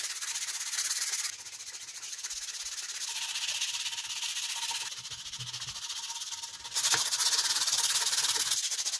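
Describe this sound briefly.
Sandpaper on a hand block scrubbed rapidly back and forth over hardened body filler on a vise, a fast rasping scratch in quick strokes, broken by a few brief cuts.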